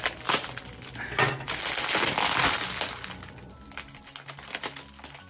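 Packing wrap crinkling and rustling as a tightly wrapped item is pulled open by hand, with a few sharp crackles and a busier stretch about one and a half seconds in, then quieter rustling.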